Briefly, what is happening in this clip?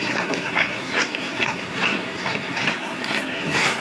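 Wet chewing and mouth smacking on saucy chicken and udon noodles.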